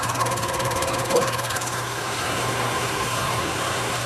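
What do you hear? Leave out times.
Metal lathe running steadily at slow speed while a carbide tool takes a light power-fed cut across the brake shoe linings, arcing the shoes to fit the drum, with a shop vacuum running by the cut to pull away the lining dust. The sound is an even, unchanging mix of motor hum and vacuum noise.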